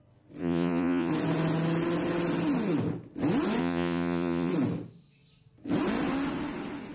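Corded electric drill with a hole saw boring a concealed-hinge cup hole through a wooden guide block into a plywood cabinet door. It runs in three bursts, each winding up and then back down in pitch, and the last one trails off near the end.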